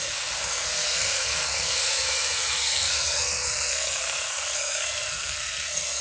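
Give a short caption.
Makita cordless hedge trimmer running, its motor and reciprocating blades cutting through a low shrub.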